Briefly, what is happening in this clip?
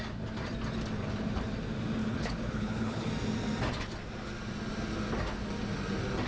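Volvo 140 excavator's diesel engine running steadily under working load, its pitch dipping and recovering a little as the load changes, with scattered knocks and clatters of rock and wood being moved.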